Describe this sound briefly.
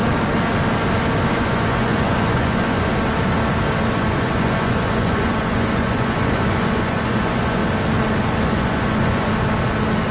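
Steady hiss over an even, unchanging hum: an RC plane's electric motor and propeller held at constant cruise throttle, heard through the onboard FPV audio.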